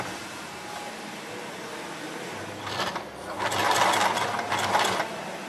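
Willpex WP653 household sewing machine sewing a short run of about five or six stitches for the bar-tack at one end of a four-step buttonhole, running for about two seconds from about halfway in.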